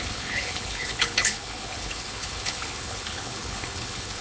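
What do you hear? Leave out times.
Festival dumplings deep-frying in hot oil: a steady sizzle.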